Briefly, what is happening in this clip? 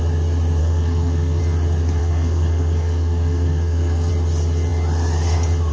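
Steady low hum with several faint pitched overtones, unchanging throughout.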